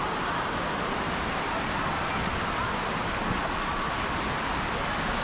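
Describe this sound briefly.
Steady rush of water and a rider sliding through the enclosed tube of a ProSlide PIPEline water slide.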